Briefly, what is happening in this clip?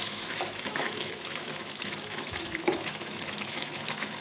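Tapioca kurma gravy boiling in thin coconut milk in a pan, a steady bubbling sizzle with a few short clicks.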